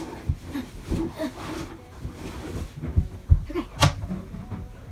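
Scattered thumps and knocks of hands, knees and feet on a hardwood floor, with one sharp slap about four seconds in.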